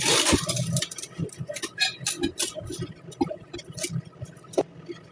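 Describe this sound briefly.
Metal hand tools and parts clinking and scraping irregularly as a boot installer tool is worked on a truck's new lower ball joint. There are many scattered clinks and ticks.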